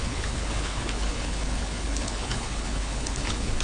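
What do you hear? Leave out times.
Typing on a computer keyboard: runs of quick key clicks separated by short pauses.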